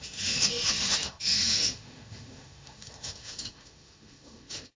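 Cauliflower leaves being sliced on a bonti, the curved upright kitchen blade: two crisp, rustling cuts within the first two seconds, then quieter handling of the leaves with a few light ticks.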